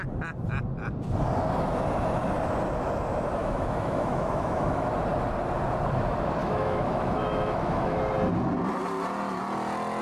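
A few knocks as a fuel nozzle is hung back on the pump, then steady road and wind noise of a car at highway speed. In the last few seconds an engine note climbs steadily as a vehicle accelerates.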